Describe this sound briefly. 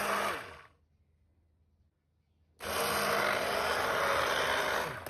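Stick blender running in a pot of used-cooking-oil soap mixture.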